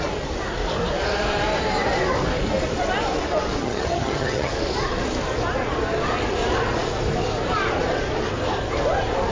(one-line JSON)
{"title": "The Lambing Shed, Amners Farm, Burghfield, UK - Sheep shearing demonstration", "date": "2017-05-06 11:06:00", "description": "This the sound of Chris Webber demonstrating how a sheep is sheared. The sheep in question is a North Country Mule crossed with a Suffolk ram. The flock on this farm is full of wonderful sturdy little meat sheep, with incredible mothers, who produce many lambs and a lovely thick, strong woolly fleece. Chris said the Wool Marketing Board currently pay £5 per fleece which is very encouraging to hear. The demonstration was so interesting and inspiring - to me the skill involved in shearing a sheep is no ordinary task and I never tire of watching the process. Keeping the sheep docile and turning it around, all the while working over it with the buzzing clippers (that you can hear in this recording) and somehow managing to not cut the skin, look to me like a real feat. This is how all the wool in our jumpers is obtained - through this action - and it's beautiful to see it being well done.", "latitude": "51.42", "longitude": "-1.03", "altitude": "41", "timezone": "Europe/London"}